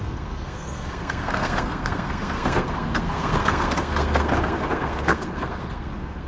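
Small wheels of a loaded hand trolley rolling and rattling over paving slabs and cobbles, louder through the middle with many small knocks over the joints.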